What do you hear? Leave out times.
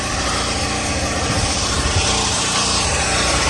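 Cat 304 mini excavator's diesel engine idling steadily.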